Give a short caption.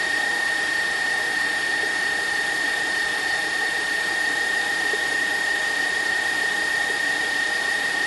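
Electric stand mixer motor running steadily with a steady whine, beating a batter in its steel bowl on a long mixing run.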